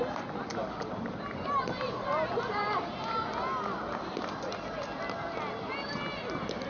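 Indistinct chatter of spectators' voices, strongest in the first half and fading toward the end, over steady outdoor background noise.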